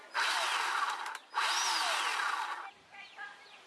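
Bauer 20V cordless 10-inch electric chainsaw triggered twice with no load, the motor and chain spinning up and winding down in two bursts of about a second each, the second a little longer.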